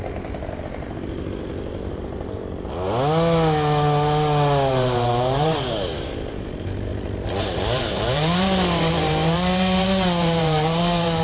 Unnamed Road, Toulouse, France - winter chainsaw
chainsaw in the park in winter
Captation ZOOM H6